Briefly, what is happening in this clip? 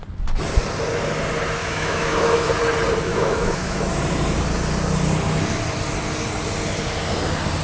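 Starq W8 2800-watt electric pressure washer running, its motor and pump humming under the steady hiss of the high-pressure water jet spraying onto a car's body and wheel.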